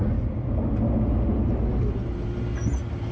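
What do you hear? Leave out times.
JCB 531-70 telehandler's diesel engine running, heard from inside the cab, a steady low drone whose pitch repeatedly rises and falls as the machine is driven and manoeuvred.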